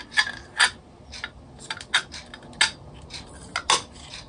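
Small parts of a diamond-painting hairbrush kit clicking and tapping together as they are turned over and fitted by hand: about half a dozen sharp clicks, the loudest near the end.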